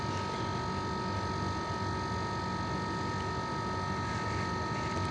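A steady machine hum with several constant high tones held over an even background noise, and a few faint soft ticks.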